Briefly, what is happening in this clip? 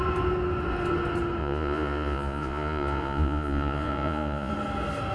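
Airport Railroad commuter electric train running underground, heard from inside the car: a steady low rumble of wheels on rail with motor whine tones that slowly fall in pitch as the train slows.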